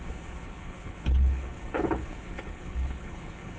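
Handling noise from a plastic bottle cap and wires being worked by hand: a low thump a little over a second in, a short rattle of small clicks about two seconds in, and a softer low bump about three seconds in.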